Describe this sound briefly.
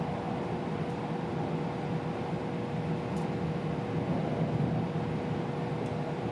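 Cabin noise inside an E2 series Shinkansen car: a steady rumble and hum with one constant tone running through it, and a few faint clicks.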